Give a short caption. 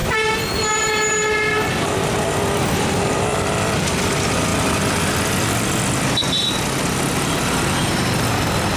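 Steady engine and road noise from riding a motorbike through dense city traffic, with vehicle horns honking.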